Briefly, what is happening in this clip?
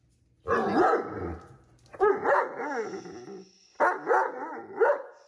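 Great Dane 'talking'.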